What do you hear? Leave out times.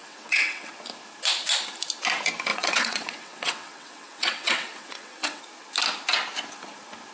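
Large plastic building blocks being pressed together and handled: an irregular run of sharp plastic clicks and clatters, some much louder than others, with short pauses between them.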